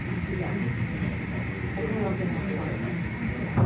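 Restaurant room tone with a faint murmur of voices and a steady faint hum, broken by a single dull thump near the end.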